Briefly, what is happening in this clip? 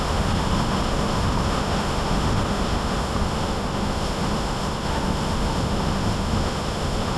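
Loud, dense wall of noise from many video soundtracks played over one another at once, so that no single sound can be picked out.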